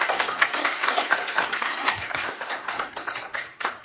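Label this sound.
applause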